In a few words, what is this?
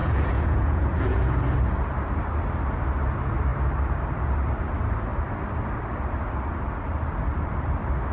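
traffic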